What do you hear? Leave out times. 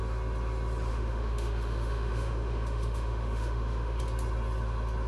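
Steady low mechanical hum with a few constant tones over it and a few faint clicks.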